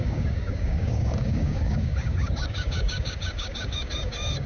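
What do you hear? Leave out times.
A gull calling.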